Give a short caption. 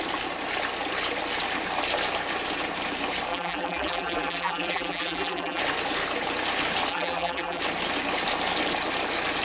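Water running steadily from a tap into a sink, an even rush with no break.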